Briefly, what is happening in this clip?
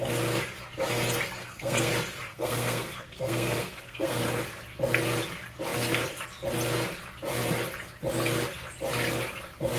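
Whirlpool WTW4816 top-load washer agitating a load in water during its wash cycle.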